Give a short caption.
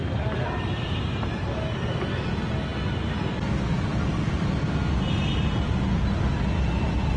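Busy street traffic of auto-rickshaws, motorbikes and cars running in a steady rumble.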